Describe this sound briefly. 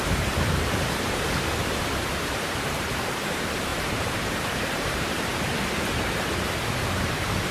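Steady rush of flowing stream water, an even noise with no breaks.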